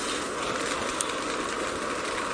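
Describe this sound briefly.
Noodles sizzling and frying in a pan on a Primus propane camp stove, over a steady hiss.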